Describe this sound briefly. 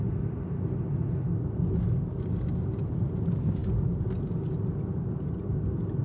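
Steady low hum of a car idling, heard from inside the cabin.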